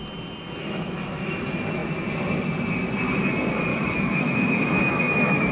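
A large jet aircraft flying overhead: a steady engine rush that grows louder to a peak about five seconds in and then starts to fade, with a high whine that slowly falls in pitch.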